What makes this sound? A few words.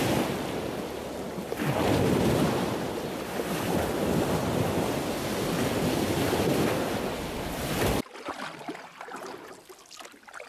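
wind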